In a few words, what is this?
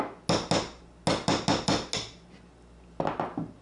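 hammer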